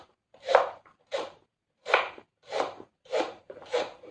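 Kitchen knife slicing through fresh taro stalks onto a wooden cutting board: about seven crisp, crunchy cuts at an even pace, roughly one every two-thirds of a second.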